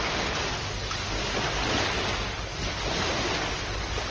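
Small waves lapping on a sandy river shore: a steady wash of water noise that swells and eases gently, with a low rumble underneath.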